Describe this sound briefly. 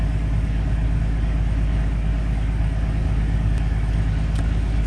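Steady drone of a running boat engine, with a few brief clicks scattered through it.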